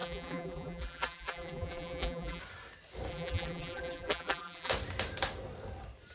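Wood cooking fire crackling, with a handful of sharp, irregular pops, several close together about three and a half to four and a half seconds in.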